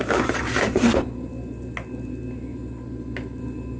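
Crinkly rustling with sharp clicks, the sound of a packet being handled by hand, for about the first second, then it stops. A few faint ticks follow.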